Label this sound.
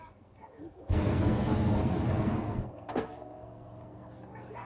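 balloon burner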